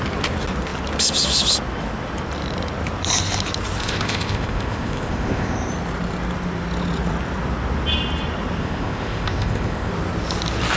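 Tabby cat crunching dry kibble: a quick run of sharp, crackly crunches about half a second in and a few more a couple of seconds later, then only faint low background noise.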